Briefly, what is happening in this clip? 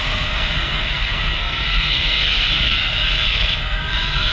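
Airflow rushing steadily over the camera microphone in flight, with a faint high whistle that slowly wavers up and down in pitch.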